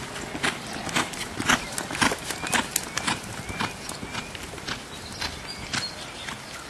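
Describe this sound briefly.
Hoofbeats of a reining horse being worked, a steady run of short knocks.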